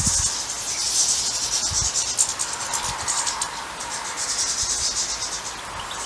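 European goldfinches twittering: high, rapid trilling phrases in several short bouts.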